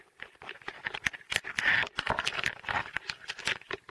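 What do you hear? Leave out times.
A crab's legs and claws clicking and scraping against an underwater camera housing as it crawls over the lens.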